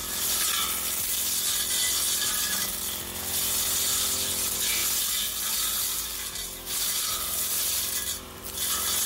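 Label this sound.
brush cutter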